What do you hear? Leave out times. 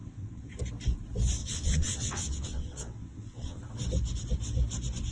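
Black oil pastel stick scratching and rubbing across paper in irregular drawing and shading strokes, with a few stronger spells of scrubbing.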